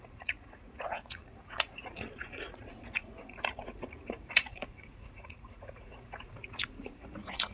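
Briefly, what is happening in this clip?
A man chewing food with his mouth close to the microphone.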